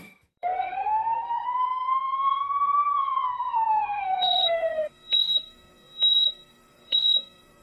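An emergency siren wails in one long sweep, rising in pitch and then falling, and cuts off about four and a half seconds in. Overlapping its end, a hospital patient monitor beeps with a short high beep about once a second.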